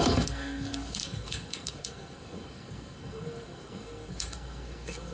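Scissors snipping through a section of long hair held between the fingers: a few faint, separate snips, one louder snip past the middle. The cutter complains that these scissors are bad and don't cut well.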